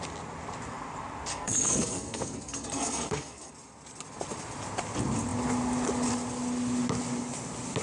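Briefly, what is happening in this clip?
Basketball dribbled on an asphalt driveway: sharp bounces at uneven intervals.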